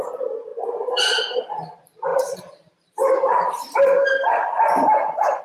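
A Yorkshire Terrier giving a string of loud, drawn-out cries, each held at a steady pitch, some short and some lasting well over a second.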